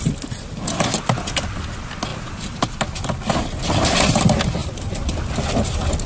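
Scattered clicks and knocks from handling gear and catch in a small fishing boat, with a few duller low bumps, the loudest about a second in and again near the middle.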